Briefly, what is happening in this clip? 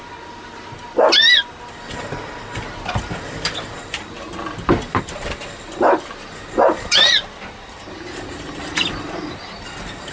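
A dog barking: several short, separate barks, two of them drawn out into a rising yelp.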